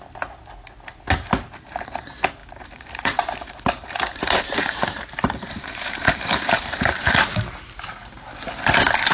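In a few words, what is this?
plastic wrap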